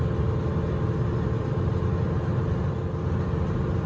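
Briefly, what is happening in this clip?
Steady drone of ship's engine-room machinery, a constant low rumble with a steady hum over it.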